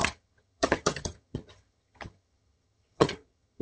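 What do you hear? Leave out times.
Hands squishing, stretching and pressing a mixed clear and fluffy slime, giving irregular sharp pops and crackles as air trapped in the slime bursts, often in quick clusters with a few louder snaps.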